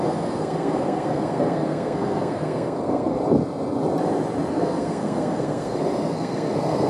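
JR Freight EF200 electric locomotive running light across a steel truss railway bridge, a steady distant rumble, with a brief thump about halfway through.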